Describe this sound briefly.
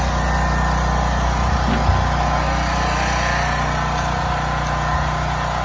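A large engine running steadily, a low even drone.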